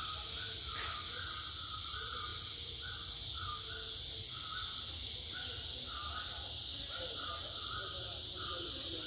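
Rainforest insect chorus: a steady high-pitched drone, with a short mid-pitched call repeating about twice a second.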